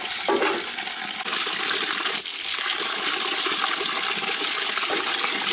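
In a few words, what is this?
water tap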